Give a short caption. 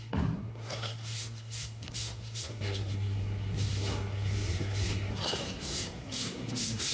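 A cloth rubbing over a wooden knife sheath in quick back-and-forth wiping strokes, over a low steady hum.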